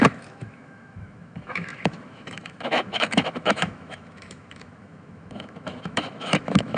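Computer mouse being handled on the desk: four bursts of sharp clicking and scraping while the page is scrolled.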